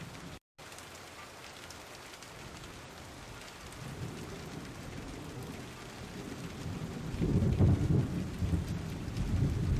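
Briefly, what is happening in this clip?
Steady heavy rain with thunder.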